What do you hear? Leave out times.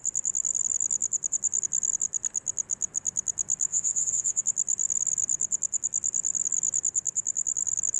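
Insects trilling at night: one unbroken, high, very fast-pulsing trill.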